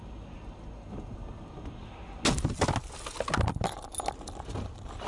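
Low road rumble inside a moving car, then about two and a half seconds in a sudden car crash: a loud crunching impact followed by breaking glass and rattling debris for about two seconds.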